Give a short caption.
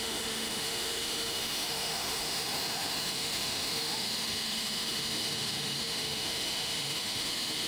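Z-scale model trains running on the layout.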